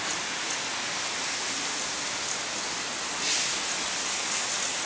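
Steady hiss of wet snow and rain falling on wet pavement, with a slight swell about three and a half seconds in.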